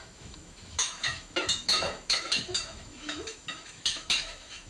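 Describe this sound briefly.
Dishes and cutlery clinking and clattering at a kitchen sink.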